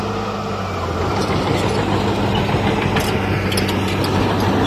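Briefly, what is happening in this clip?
A heavy diesel earthmoving machine running steadily, with rattling and clattering over a low engine drone.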